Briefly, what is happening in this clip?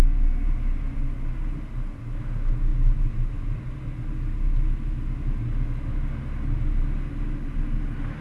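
Mercedes-AMG A45 being driven, heard mostly as wind noise and low road rumble, with the engine barely audible under the wind.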